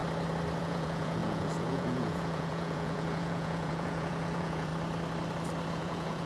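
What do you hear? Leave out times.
Mack truck's diesel engine idling steadily.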